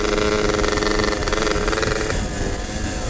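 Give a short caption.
Yamaha F1ZR's 110 cc two-stroke single-cylinder engine pulling hard under acceleration.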